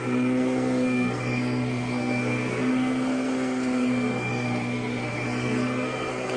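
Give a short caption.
Kirby Avalir upright vacuum running on carpet: a steady motor hum with a thin high whine on top, its level swelling and dipping slightly as the head is pushed back and forth.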